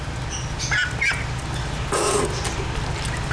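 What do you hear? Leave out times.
A young duck giving a few short squawks while being held and handled, over a steady low hum.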